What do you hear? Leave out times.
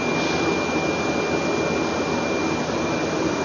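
SCM Morbidelli M600 five-axis CNC machining centre running on wood: a steady loud rushing noise with a high, steady whine.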